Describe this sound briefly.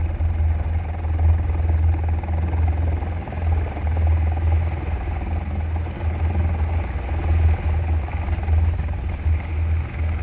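Eurocopter EC120B helicopter heard from a camera mounted on the aircraft: a steady, loud low rotor drone with turbine noise as it descends over a ship's deck and settles into a hover.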